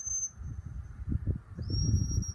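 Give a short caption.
Dog-training whistle blown in several steady high-pitched blasts.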